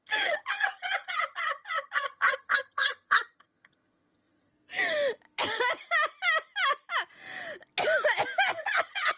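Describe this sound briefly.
A woman laughing hard and high-pitched, in three long bouts of rapid ha-ha pulses with short breaks between them.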